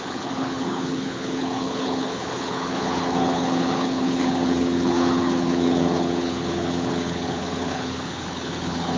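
Distant airplane droning overhead: a steady hum that grows louder to a peak around the middle and then eases off a little.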